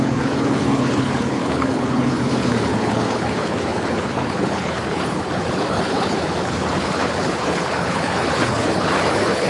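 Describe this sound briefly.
Surf and wind noise from rough inlet waves, with the Mercury outboard of a Caravelle 17 EBO bowrider running underneath.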